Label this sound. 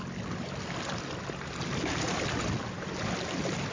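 ferry engine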